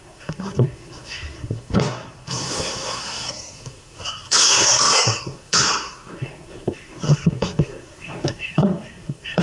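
A person coughs about four and a half seconds in. Around it are a few sharp clicks and soft rustles of a needle and embroidery thread being worked through fabric held in a hoop.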